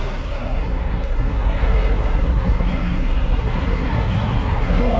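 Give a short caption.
Wind buffeting the microphone over the steady low rumble of a vehicle moving along a road.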